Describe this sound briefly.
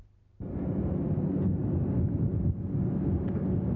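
Loud, steady low rumble of a fishing trawler's engines and deck machinery, with wind noise on the microphone.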